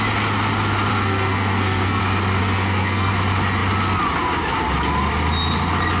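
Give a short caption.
Heavy diesel earthmoving machinery, most likely a bulldozer, running under load. Its low engine note steps up and down in pitch several times over a steady rumble and clatter.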